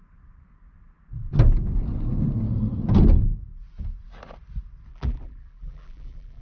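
A Dacia Dokker's sliding side door being pulled open: a latch click, the door rolling back along its track for about two seconds, and a thud as it stops. A few lighter knocks follow as a mattress is handled.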